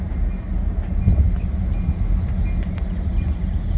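Distant freight diesel locomotives approaching slowly, a steady low rumble.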